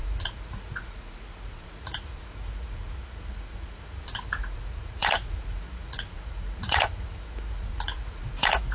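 Computer clicks while trimming sketch lines in CAD software. There are faint single clicks every second or two, and three much louder sharp clicks about halfway through, around two-thirds through and near the end.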